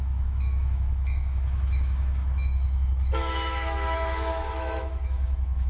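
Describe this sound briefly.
CSX freight locomotive's multi-chime air horn sounding loud blasts: a long blast, a very short one.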